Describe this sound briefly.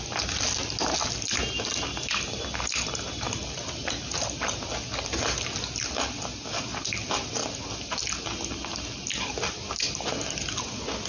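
Close-miked chewing of mouthfuls of dal, rice and scrambled egg eaten by hand.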